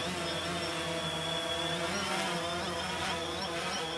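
DJI Phantom 3 quadcopter flying, its four motors and propellers giving a steady buzzing whine made of several pitches that waver slightly as it moves.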